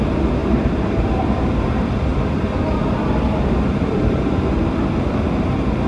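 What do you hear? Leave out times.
Strong wind buffeting the microphone: a steady low rumble that does not rise or fall.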